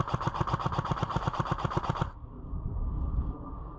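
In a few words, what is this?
airsoft gun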